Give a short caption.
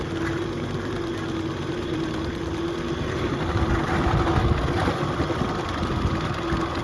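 Armortek 1:6 scale all-metal Jagdtiger model tank running as it drives over tarmac: a steady engine-like drone with a constant hum and the fine rattle of its metal tracks.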